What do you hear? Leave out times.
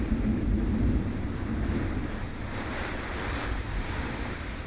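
Summer thunderstorm downpour: steady heavy rain with low rumbling thunder that swells and fades several times.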